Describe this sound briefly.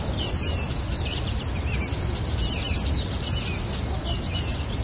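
Steady high-pitched insect chorus, with short bird chirps breaking in over it in a few scattered clusters.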